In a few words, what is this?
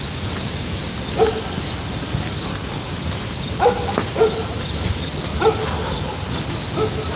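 cricket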